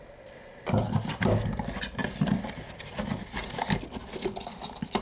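Small ink bottles and their cardboard boxes being handled on a tabletop: a run of light taps and knocks after about a second, the loudest about one and a half seconds in.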